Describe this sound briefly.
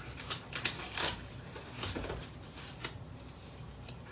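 Hockey card pack being opened and its cards handled.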